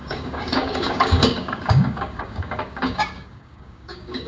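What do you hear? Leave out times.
Vintage single-cylinder stationary engine being hand-cranked, with scattered clanks from the crank.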